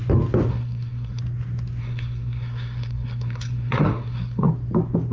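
Metal clinks and taps of a screwdriver and small shifter parts being handled: two sharp knocks near the start, then a quick run of clicks about four seconds in. A steady low hum sits underneath.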